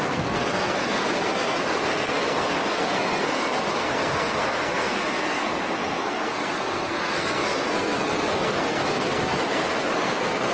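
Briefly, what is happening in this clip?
Ocean surf.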